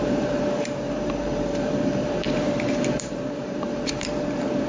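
Small, sharp metallic clicks of a hook pick working the pin stack of a Union 5-pin oval lock cylinder under light tension: about six scattered ticks, two in quick succession about four seconds in.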